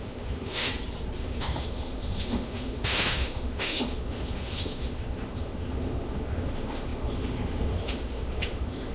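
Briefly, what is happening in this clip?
A dog and a kitten playing on a wooden floor: short, irregular bursts of rustling and scuffling with a few sharp clicks, over a steady low hum.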